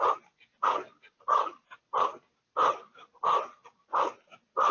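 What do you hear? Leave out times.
A woman breathing hard and fast during a cardio dance exercise.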